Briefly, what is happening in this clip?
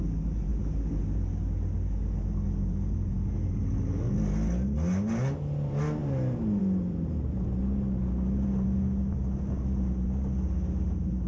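Honda Accord race car's four-cylinder engine heard from inside the cockpit, its revs rising and falling through the turns.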